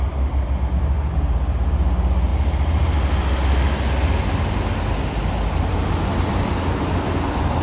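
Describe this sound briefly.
Deep steady rumble of the large cruise ferry Viking Glory moving past.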